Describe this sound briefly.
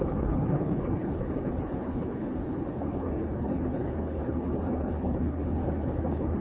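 Steady running noise heard inside a diesel passenger train under way: a low engine drone mixed with the rumble of wheels on rail.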